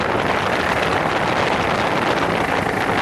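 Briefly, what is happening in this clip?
Racing kart engine running at speed on track, its note rising and falling as the driver accelerates and eases off, heard from on board with heavy wind noise on the microphone.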